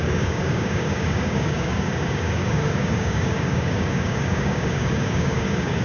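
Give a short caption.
A car ferry's engines running steadily, a loud low rumble with faint steady tones over it, together with the rush of water churning in the wake behind the stern.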